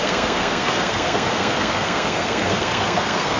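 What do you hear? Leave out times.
Shallow mountain trout creek running over rocks: a steady rush and ripple of flowing water.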